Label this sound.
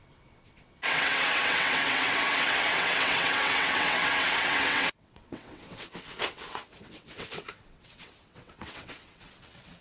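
electric blower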